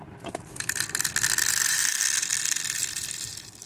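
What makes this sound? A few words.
beads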